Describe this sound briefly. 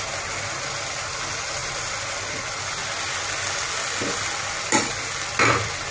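Chopped onion and tomato frying in hot oil in a pan, a steady sizzle.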